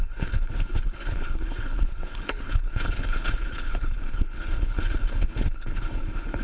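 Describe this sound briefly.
A KTM dirt bike engine running and revving on a wooded race trail, heard from a camera on the bike, with many short knocks and rattles throughout as it rides over rough ground.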